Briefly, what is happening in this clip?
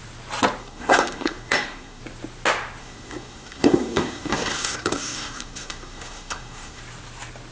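Hands handling wax-seal crafting tools and supplies: scattered clicks, taps and short rustles of metal, plastic and paper or ribbon, some sharp, at irregular intervals. A faint steady low hum runs underneath.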